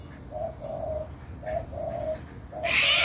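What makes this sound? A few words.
dove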